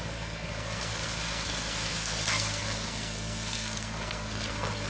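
Hitachi mini excavator's diesel engine running steadily as the arm and bucket dig through wet mud, with a few faint knocks.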